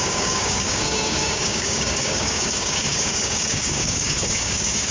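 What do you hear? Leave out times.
Heavy rain falling on wet paving and a street, a steady hiss.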